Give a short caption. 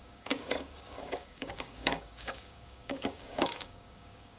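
Metalworking on a switchblade's handle scales and rivets. First come scattered scrapes and clicks of tools on metal, with a few sharp, ringing taps of a hammer on a punch over a rivet pin.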